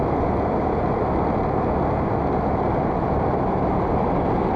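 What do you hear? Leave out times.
Motor scooter on the move.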